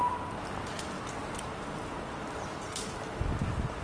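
Outdoor ambience at an empty railway platform. A short high beep opens it, a few faint high chirps follow, and low wind buffeting on the microphone starts near the end.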